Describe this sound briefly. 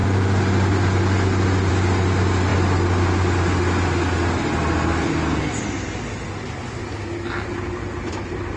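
Diesel engine of a heavily loaded ten-wheeler truck, struggling as it crawls past close by: a loud, steady deep drone.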